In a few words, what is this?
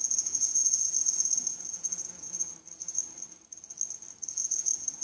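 insects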